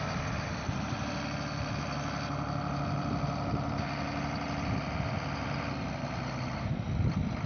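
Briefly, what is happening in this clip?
Allis-Chalmers 8050 tractor's 7.0 L six-cylinder turbo diesel engine running, mostly at a steady idle.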